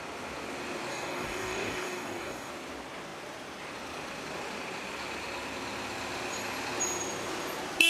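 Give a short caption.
City street traffic: motor vehicles running and passing.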